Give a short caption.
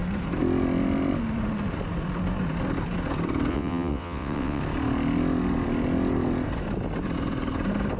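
Motorcycle engine under way, its pitch rising and falling again and again as the throttle opens and closes, over steady wind hiss.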